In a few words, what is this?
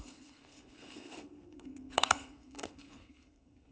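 flint knapping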